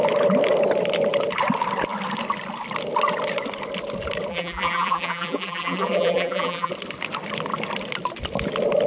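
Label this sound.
water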